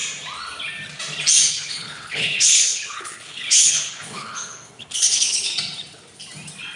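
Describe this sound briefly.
Budgerigars chirping and squawking.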